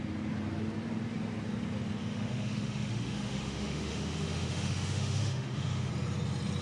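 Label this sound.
vehicle engine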